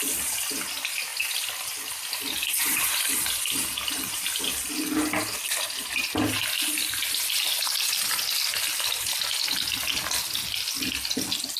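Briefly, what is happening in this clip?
Snakehead fish steaks frying in hot mustard oil in a wok.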